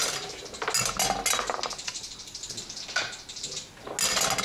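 Backgammon checkers clicking as they are slid and set down on the board in several quick clusters, then dice rattling in a hand and clattering onto the board near the end.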